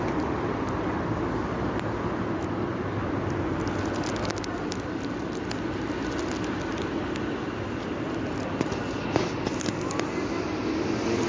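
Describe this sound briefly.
Steady street traffic noise.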